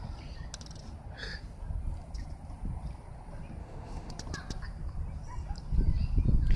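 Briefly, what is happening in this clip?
Outdoor background with faint scattered distant calls.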